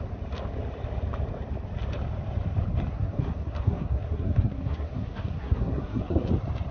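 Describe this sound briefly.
Wind rumbling on the microphone over the splashing of swimmers setting off into the river, with frequent short splashes.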